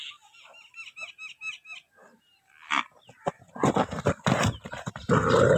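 A dog growling and snarling in loud, rough bursts while squaring off with a charging young water buffalo, beginning about three seconds in. Before that, a few faint high chirps come at about four a second.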